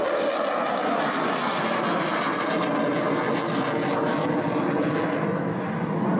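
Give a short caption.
Eurofighter Typhoon's twin Eurojet EJ200 turbofans, loud, as the jet flies a display pass overhead.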